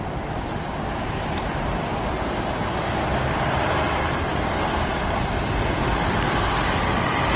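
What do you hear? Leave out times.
City road traffic.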